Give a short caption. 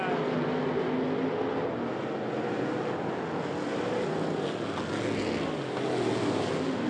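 Several dirt-track street stock race car engines running hard on the throttle, their pitch rising and falling as the pack races past.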